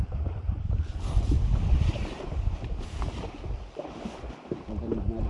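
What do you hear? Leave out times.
Wind on the microphone as an uneven low rumble aboard a small inflatable boat at sea.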